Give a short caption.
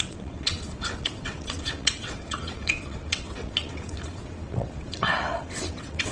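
Close-up chewing and wet mouth sounds while eating soft, sticky glazed pork intestine rolls stuffed with pig brain: many quick squelching clicks and lip smacks.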